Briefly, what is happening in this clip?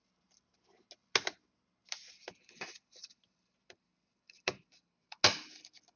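Plastic clips of a Dell Inspiron 15 5567's palmrest case clicking loose as a pry tool works along the seam between the two halves, with short scrapes of the tool against the plastic.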